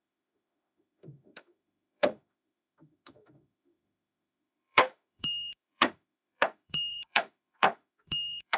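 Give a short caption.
Small metal magnet balls clicking and snapping together as cubes built from them are handled and set down. The clicks are sharp and separate, several with a brief high ring.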